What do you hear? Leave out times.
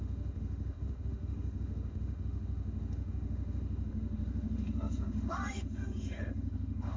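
Side-by-side UTV engine running steadily with a low drone as the machine rolls along a rough dirt trail.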